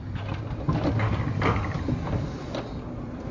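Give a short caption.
Alpine coaster sled running down its track.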